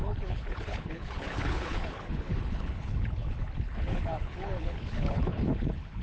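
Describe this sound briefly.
Strong wind buffeting the microphone in heavy gusts, over choppy waves splashing around a plastic kayak's hull.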